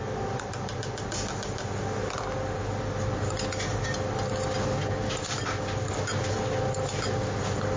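Metal spoon clicking and scraping against a porcelain bowl as dry seeds and nuts are stirred: a run of irregular light clinks. Under it runs a steady kitchen ventilation hum.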